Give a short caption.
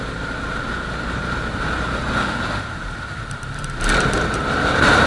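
ICP Bingo ultralight's HKS flat-twin engine and propeller running steadily at low power on approach.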